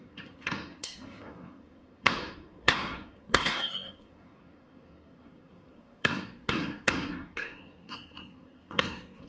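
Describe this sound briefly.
Hammer blows driving a hand-held punch into a glowing hot steel bar laid over a swage block. The blows are sharp and come in uneven groups of two to four, with short pauses between groups.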